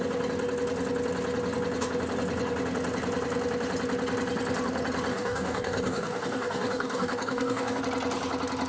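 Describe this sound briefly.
Small Jung narrow-gauge diesel locomotive's engine running steadily with an even chugging beat as it hauls a short train of open passenger cars slowly along.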